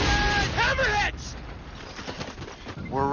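Fighter craft roaring low overhead: a loud rushing noise with a deep rumble for about a second and a half, then a quieter rumble. A voice starts near the end.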